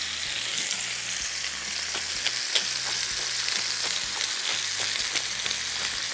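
Pork ribs sizzling as they sear in a frying pan over high heat: a steady hiss with scattered small crackles.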